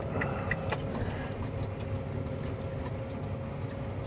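John Deere 9430T tracked tractor running, heard from inside the cab as a steady low drone with a constant hum above it. There is a faint click about a second in.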